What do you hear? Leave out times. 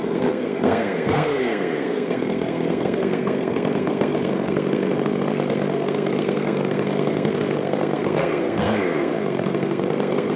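A Stihl MS 500i fuel-injected two-stroke chainsaw runs at full throttle, cutting a round off a log.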